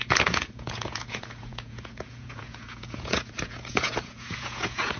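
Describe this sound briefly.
Clear plastic packaging bag crinkling and rustling as hands handle it and slide a pack of boxer briefs out.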